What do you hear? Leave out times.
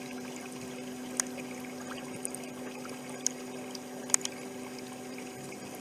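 Small gasoline outboard motor pushing a canoe, running at a steady, even speed, with scattered faint ticks over it.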